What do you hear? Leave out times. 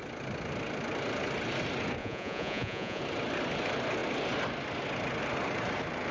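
Loud, steady jet-engine noise on an airfield flight line.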